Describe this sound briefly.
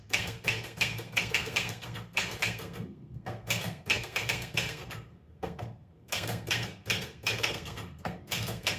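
Olivetti Studio 46 manual typewriter being typed on.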